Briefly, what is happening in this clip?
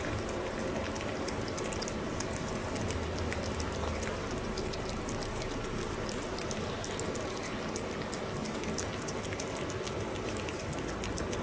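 Two cats eating dry kibble: a steady patter of small crunches and clicks as they chew.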